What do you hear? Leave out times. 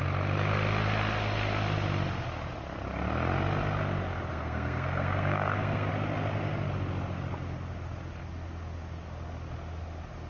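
Light aircraft piston engines idling steadily on the ground.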